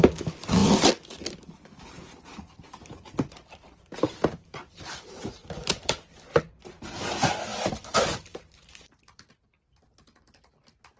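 Cardboard shipping box being opened by hand: packing tape tearing and the cardboard flaps and packaging rustling and scraping in irregular bursts. The handling stops about nine seconds in.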